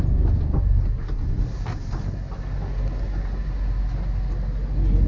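Small passenger ferry's engine running under way, heard inside the cabin as a steady low rumble, with a few light knocks.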